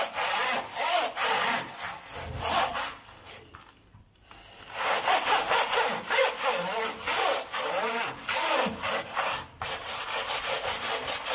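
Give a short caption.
Hand brush scrubbing a metal-mesh range-hood grease filter, rapid back-and-forth rasping strokes of bristles on the mesh.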